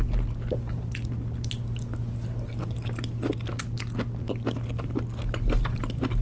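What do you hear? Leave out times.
Close-miked chewing and biting of General Tso's chicken with rice and vegetables: many short wet mouth clicks, with wooden chopsticks scraping and tapping in a plastic container. A steady low hum runs underneath.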